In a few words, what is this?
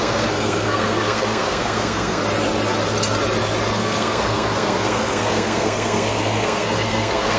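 torch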